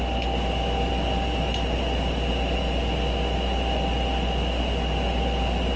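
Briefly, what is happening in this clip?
Steady low electrical hum and hiss of the recording's background noise, with a thin, steady high-pitched whine and a few faint ticks.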